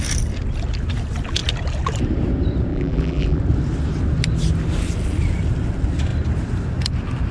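A steady low rumble, with a few sharp clicks scattered through it as a baitcasting reel is cast and reeled in.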